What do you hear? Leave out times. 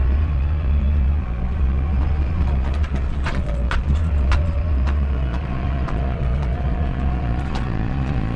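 Massey Ferguson 7718S tractor's six-cylinder diesel engine running as it drives, heard from inside the cab, its pitch rising and falling slightly, with scattered clicks and rattles.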